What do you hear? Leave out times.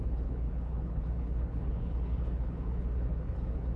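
A one-ton truck driving at highway speed, heard from the cab: a steady engine drone with continuous tyre and road rumble.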